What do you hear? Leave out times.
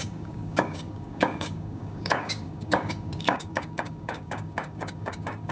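Kitchen knife chopping vegetables on a plastic cutting board.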